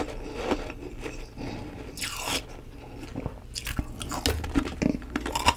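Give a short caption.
Close-up crunching and chewing of fluffy humidifier frost.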